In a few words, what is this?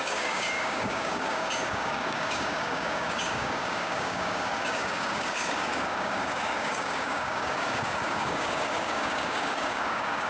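train carriages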